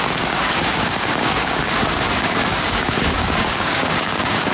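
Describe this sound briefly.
Heavy rain falling steadily: a dense, even hiss made of countless small drop ticks.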